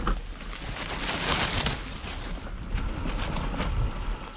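Wind rumbling on the camera microphone while a mountain bike moves over rough ground, with scattered clicks and rattles. A rushing hiss swells briefly about a second in.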